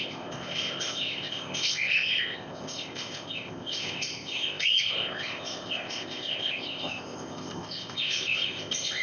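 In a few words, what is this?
cockatiel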